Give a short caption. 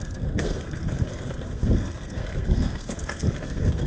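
Downhill mountain bike rattling and thumping over bumps at speed, tyres running on mud and leaf litter, with irregular low knocks from the bike and trail throughout.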